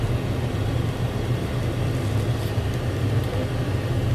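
Steady low hum with a faint even hiss; no distinct event stands out.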